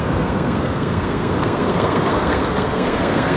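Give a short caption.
Ocean surf washing against a rock shelf, a steady rushing wash, with wind noise on the microphone.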